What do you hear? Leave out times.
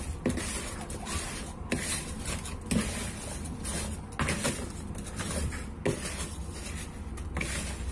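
Wooden spatula stirring sliced strawberries and sugar in a bowl: irregular wet scrapes and knocks against the bowl.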